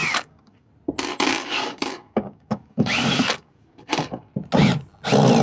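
Cordless drill-driver run in several short trigger bursts, its motor whine rising and falling in pitch each time, while backing screws out of a speaker cabinet.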